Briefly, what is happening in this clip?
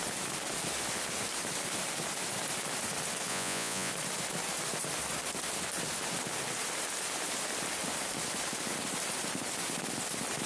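Steady heavy rain: a dense, even patter of drops falling on an umbrella held overhead and on the wet road, without a break.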